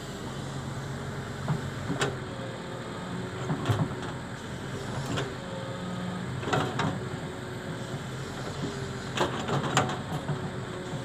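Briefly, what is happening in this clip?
Kobelko crawler excavator's diesel engine running steadily under load while it digs and swings.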